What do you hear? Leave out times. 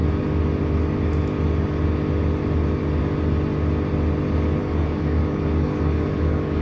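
Steady electrical hum made of several even tones.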